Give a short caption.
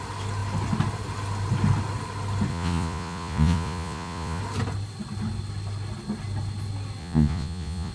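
Beko front-loading washing machine rinsing: the drum motor hums on and off as the drum turns, and wet laundry and water slosh and thud inside.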